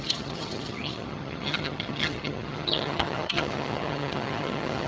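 Steady rushing outdoor background of wind and surf, with a few clicks of a knife on a wooden chopping board as salad vegetables are cut, sharpest about three and a half seconds in. A couple of short bird chirps about one and three seconds in.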